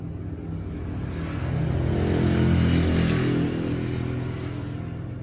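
A passing road vehicle: its engine and road noise swell up over about a second and a half, peak, and fade away again. Under it runs the steady hum of a hot air rework station blowing on the phone board.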